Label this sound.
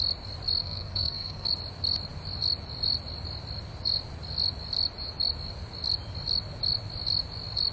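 cricket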